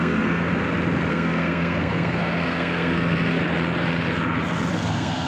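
Two diesel tractors, a Mahindra 575 and a Massey Ferguson 1035, running hard under heavy load in a steady drone as they pull against each other on a strap, rear tyres spinning in the dirt. The sound turns duller about four and a half seconds in.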